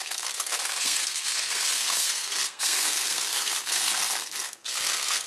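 Heavy-duty aluminum foil crinkling and crumpling as hands fold and press it around a food packet, with two short breaks.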